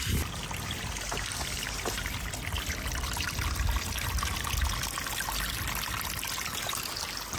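Spring water trickling and pouring steadily out of the ground.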